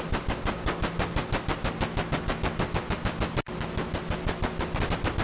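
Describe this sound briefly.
Ussuri bat calls made audible by a bat detector.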